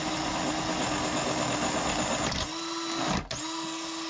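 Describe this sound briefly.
Mini RC crawler's electric motor and gearbox whining at a steady pitch while its saw-blade wheels grind into a small wooden log.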